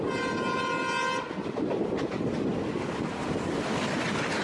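A diesel locomotive horn sounds once for about a second, over the running noise and clickety-clack of a moving passenger train. Near the end the rush of a second train passing close on the adjacent track grows louder.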